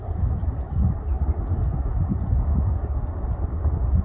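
Low, uneven rumble of wind buffeting the microphone in an open field, rising and falling in gusts with no clear animal call over it.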